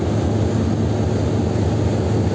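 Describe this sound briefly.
TGM4 diesel shunting locomotive idling, a loud, steady drone with a low hum, mixed with the constant machinery noise of the steelworks hall.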